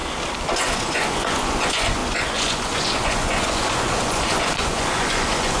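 Bicycle ticking and clicking as it rolls along a paved path, a few irregular clicks a second over a steady hiss.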